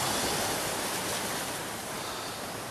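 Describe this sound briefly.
Sea surf washing on the shore, a steady rushing hiss of waves.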